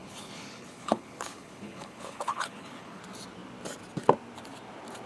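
Small cardboard trading-card pack box being handled and opened by hand: soft scraping and rubbing of the cardboard, with three sharp taps, the loudest about three-quarters through.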